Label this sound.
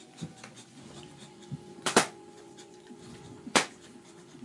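handling noise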